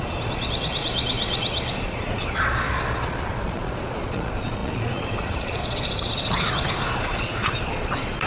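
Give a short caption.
Turkey yelps played on a pot-and-striker friction call: short runs of evenly spaced clipped notes.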